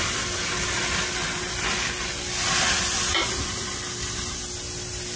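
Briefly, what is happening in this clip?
Steaks sizzling on a gas grill as basting juice is spooned over them.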